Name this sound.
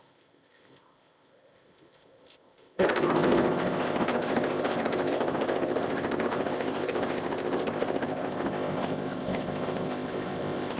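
helicopter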